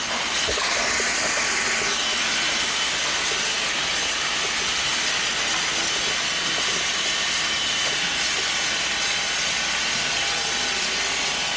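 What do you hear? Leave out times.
Steady hissing of steam around Sierra Railway No. 28, a live steam locomotive standing on an air-powered turntable.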